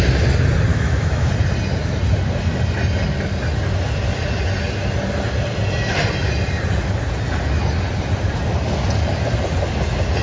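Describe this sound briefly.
Double-stack intermodal freight train's container well cars rolling past: a steady low rumble of steel wheels on the rails, with a few clicks from the wheels and rail joints.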